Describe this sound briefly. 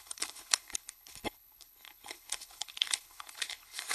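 Thin clear plastic packaging crinkling and rustling in short, irregular crackles as it is pulled off a silver bar.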